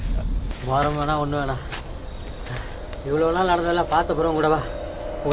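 Crickets chirring steadily in a night-time film soundtrack, with a man's voice speaking in three short phrases over them.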